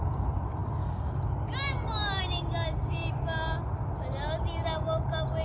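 A young girl's high-pitched voice in short phrases, starting about one and a half seconds in, over a steady low rumble.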